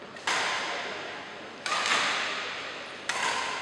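Badminton rackets hitting a shuttlecock back and forth in a rally: three sharp hits, about a second and a half apart, each trailing off in the echo of a large hall.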